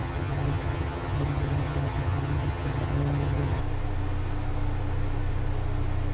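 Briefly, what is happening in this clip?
Steady low machine hum with one constant mid-pitched tone over an even background hiss, unchanging throughout.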